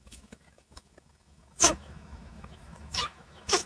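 Three short, sharp kiss sounds made close to the microphone, a little under two seconds in, at about three seconds and just before the end.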